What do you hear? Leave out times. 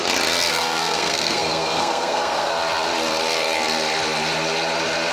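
Engine of a stunt vehicle circling the wall of a wooden well-of-death arena, held at steady high revs in a continuous drone.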